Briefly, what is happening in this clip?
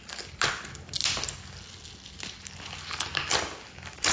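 Glossy slime being folded and kneaded by hand over small foam beads and other add-ins in a glass dish, giving irregular sticky crackles and pops.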